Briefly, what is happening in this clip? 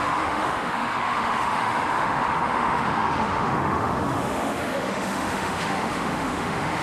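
Road traffic.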